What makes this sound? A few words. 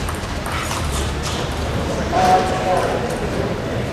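table tennis ball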